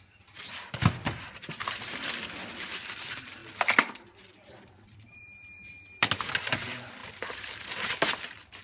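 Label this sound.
plastic bag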